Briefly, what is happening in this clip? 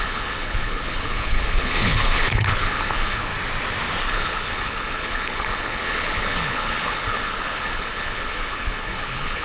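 Whitewater rapids of a river in high flow rushing steadily around an open canoe, with water splashing at the bow.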